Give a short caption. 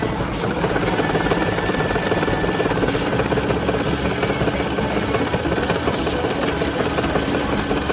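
Computerized embroidery machine stitching a seam through layered fabric, its needle going in a fast, steady run of strokes.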